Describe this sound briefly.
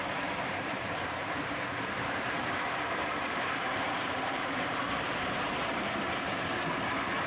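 Two Lionel O-gauge toy trains running steadily on O-27 tubular track at the same time: the whir of their electric motors mixed with the rolling of their wheels over the rails.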